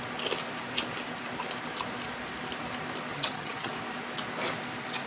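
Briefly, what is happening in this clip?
Close-up eating sounds of a person chewing and sucking on small cooked crabs: scattered sharp, wet mouth clicks and crunches of shell, over a low steady hum.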